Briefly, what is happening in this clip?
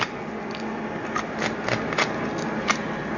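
Chef's knife cutting along the backbone inside the gutted belly of a branzino (European seabass), giving a run of sharp, irregular clicks as the blade nicks through bone. It is slitting open the bloodline along the spine so the blood can be washed out. A steady background hum runs underneath.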